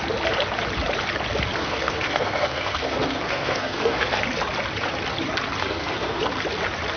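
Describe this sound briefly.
Water trickling and splashing steadily into a courtyard fountain's stone basin.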